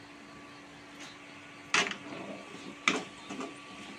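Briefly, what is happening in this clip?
Steel ladle stirring and scraping fried onion-tomato masala in a metal kadai over a faint steady sizzle, with a few sharp scrapes and knocks against the pan.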